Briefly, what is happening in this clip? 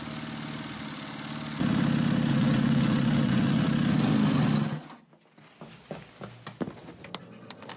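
Ural sidecar motorcycle's flat-twin engine running.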